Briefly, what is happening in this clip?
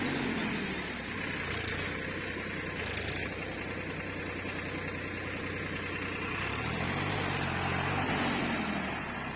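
Eicher 5660 tractor's diesel engine running steadily.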